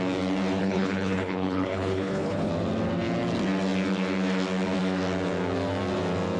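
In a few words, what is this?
motorcycle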